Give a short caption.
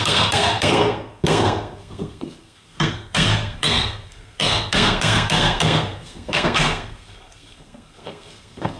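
Hammer tapping on a screwdriver set under a door hinge pin, metal on metal, driving the pin up out of the hinge.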